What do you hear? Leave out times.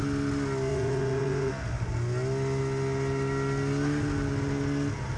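Snowmobile engine running under the rider, revving up and easing off again and again as the throttle is worked, its pitch climbing with each burst of throttle and dropping back between.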